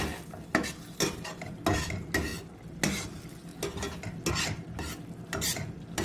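A utensil stirring thick tomato-and-cream pasta sauce in a stainless steel pot, scraping the pot in quick, uneven strokes about twice a second.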